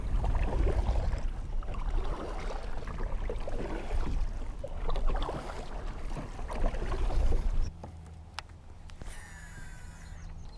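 Kayak paddle strokes splashing in the water, over a heavy low rumble. About eight seconds in it cuts to a quieter stretch: a couple of sharp clicks and the whir of a baitcasting reel's spool paying out line on a cast, falling in pitch.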